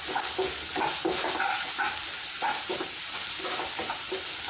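Spatula stirring and scraping onion and spice masala around a nonstick pan, a string of short scrapes over a faint sizzle as the masala roasts. The strokes thin out for a moment past the middle, then pick up again near the end.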